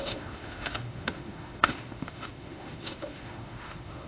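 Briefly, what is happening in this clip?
Irregular light clicks and taps of cord being wound and knotted around a paper-wrapped wooden stick.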